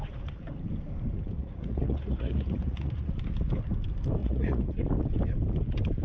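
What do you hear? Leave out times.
Wind buffeting an action camera's microphone, a loud, steady low rumble, broken by scattered knocks and rattles from the crab pots being handled on the boat.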